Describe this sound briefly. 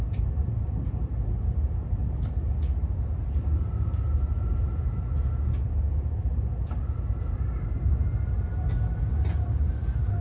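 Steady low rumble inside the cabin of a Fuxing high-speed train.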